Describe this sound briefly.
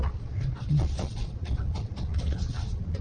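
Paintbrush strokes brushing acrylic paint across a canvas, a run of short scratchy strokes.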